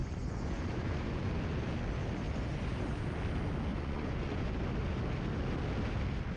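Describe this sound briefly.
A car being driven, heard through a car-mounted GoPro.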